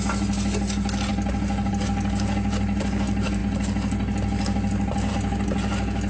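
A steady low hum, like an appliance or electrical hum, with a few faint light ticks.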